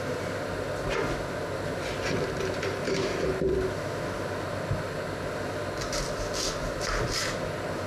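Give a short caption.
Small kitchen knife slicing and chopping peeled hard-boiled eggs on a wooden board: irregular light taps and scrapes of the blade.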